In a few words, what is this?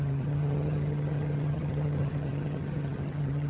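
boat engine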